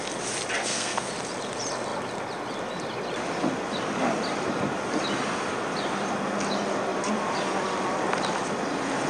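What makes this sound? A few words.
truck cap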